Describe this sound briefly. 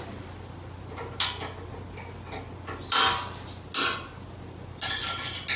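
A hand tool clicking and clinking against the metal frame of an upturned desk as screws are worked in. The clicks come irregularly, about a dozen in all, and a few are much louder than the rest.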